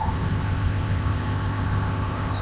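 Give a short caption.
Perkutut (zebra dove) cooing.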